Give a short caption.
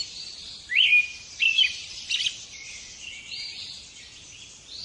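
Small birds chirping and singing.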